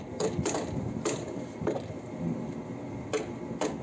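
Claw hammer driving nails into timber rafters: a run of sharp strikes, five in the first two seconds, then a pause and two more near the end.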